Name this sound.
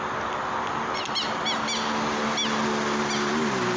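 bird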